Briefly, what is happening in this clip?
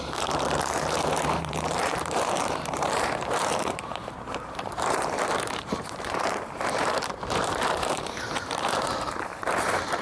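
Plastic compost sacks crinkling and rustling in irregular bursts as they are lifted, upended and emptied, with compost spilling out onto the soil.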